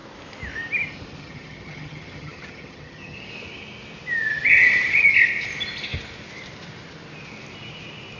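High chirping calls over a faint outdoor background: a short pair of chirps about half a second in, then a louder run of rising and falling chirps around the middle.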